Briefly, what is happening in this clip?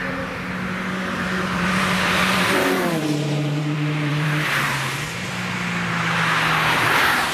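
Cars passing one after another at speed on a race track, about five or six pass-bys, with engines at high revs. Each engine note drops in pitch as the car goes by.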